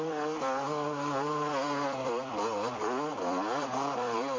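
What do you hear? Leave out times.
Yamaha YZ250 two-stroke single-cylinder engine being ridden hard, revving up and down continually with the throttle.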